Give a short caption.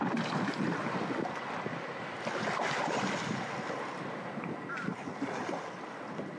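Wind buffeting the microphone and water moving around a small open skiff.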